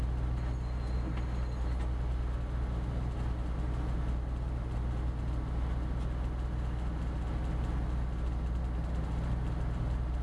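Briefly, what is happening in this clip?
Inland cargo ship's diesel engine running steadily while pushing the loaded ship upstream, a deep, even hum heard inside the wheelhouse.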